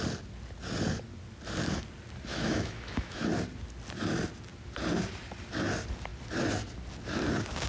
Sound effects > Human sounds and actions
SNOWMisc footsteps snow MPA FCS2
footsteps in the snow
footstep, step, snow